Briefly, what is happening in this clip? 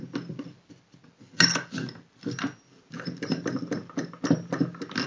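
Hand-handling of a wooden bookbinding press.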